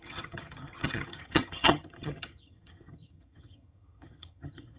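Light clicks and taps of a small circuit board and the radio's plastic case being handled, with a few sharper clicks in the first two seconds, then only faint scattered ticks.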